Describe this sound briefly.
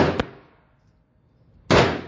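Omni AR-9 pistol, a 9mm AR-pattern pistol, fired in slow single shots on an indoor range.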